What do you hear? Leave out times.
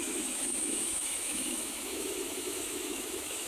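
Small stream pouring over a rocky step in a steady rush of water, close by.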